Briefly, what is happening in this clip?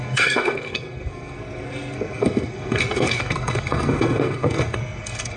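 Scattered knocks and metal clinks as the opened metal case of an inverter welder and tools are handled on a workbench.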